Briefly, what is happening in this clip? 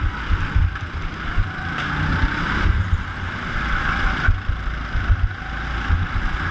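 Go-kart running hard around an indoor track, its motor note rising and falling with speed through the corners, over a heavy, choppy rumble of wind and vibration on the onboard camera's microphone.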